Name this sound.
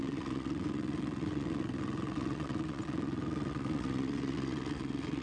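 ATV engine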